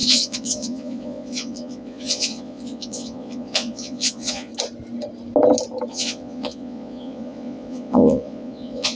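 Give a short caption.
Dishes being washed by hand in a kitchen sink: scattered clinks and knocks of dishes and utensils with bouts of scratchy scrubbing, over a steady low hum.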